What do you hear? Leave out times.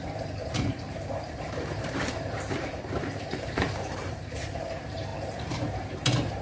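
Water bubbling steadily in a stainless steel pot on a gas stove.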